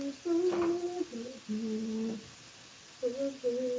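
A woman humming a tune in a series of held notes that step up and down in pitch, pausing for a moment in the middle.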